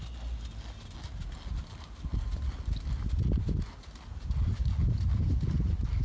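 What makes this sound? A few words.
horse hooves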